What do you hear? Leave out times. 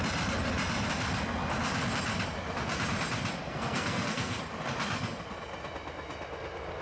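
VIA Rail passenger trains passing at speed: a steady rumble of wheels on rail.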